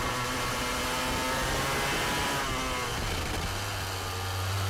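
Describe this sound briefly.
Honda NS400R two-stroke V3 engine running steadily.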